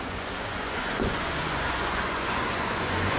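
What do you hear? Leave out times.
Steady motor-vehicle noise.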